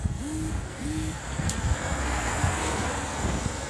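A road vehicle going past, its noise swelling over a couple of seconds and then easing, over a steady low rumble.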